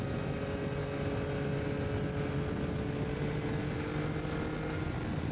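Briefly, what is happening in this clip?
Yamaha MT-09's 890 cc inline three-cylinder engine on its stock exhaust, recorded from under the seat, running steadily under way.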